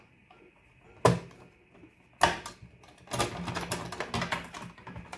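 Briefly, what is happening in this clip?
Irregular mechanical clicks, knocks and clatter from an Olivetti Summa Prima 20 mechanical adding machine. First its plastic body shell is unclipped, lifted off and set down.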